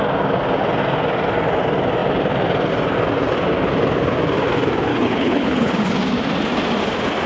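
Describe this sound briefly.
Two mainline steam locomotives double-heading a heavy train, GWR King class 6024 King Edward I leading and A1 Pacific 60163 Tornado behind, working hard at high speed.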